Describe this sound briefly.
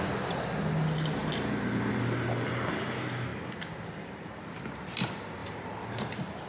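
Small screwdriver turning screws into a graphics card's plastic and metal shroud.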